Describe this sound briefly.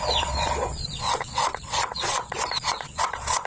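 Kitchen knife chopping shallots, garlic and chillies on a wooden cutting board.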